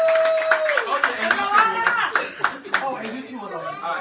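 A small audience clapping their hands along, with voices calling out over the claps; one voice holds a single long note for about the first second. The clapping grows fainter in the second half.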